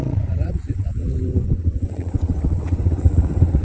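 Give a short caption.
A motor vehicle engine running steadily with a low rumble.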